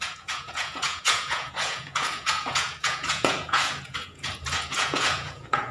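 Hands kneading and squeezing a damp carp-bait dough of corn, cassava and taro binder mixed with fish mash in a plastic bowl: quick squelching pats, about three or four a second, stopping near the end.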